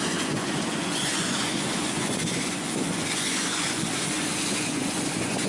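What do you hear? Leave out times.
John Deere tractor running steadily while pulling a McHale round baler that is picking up and baling haylage, with repeated knocks from the baler over the engine.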